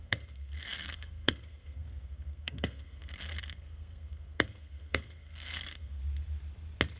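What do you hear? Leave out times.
Consumer firework battery firing shot after shot.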